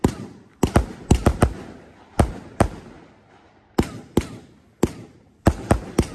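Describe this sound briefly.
Consumer fireworks cake firing its shots: sharp launch and break reports one after another, often in quick pairs or clusters.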